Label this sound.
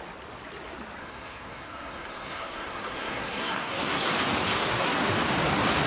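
ocean waves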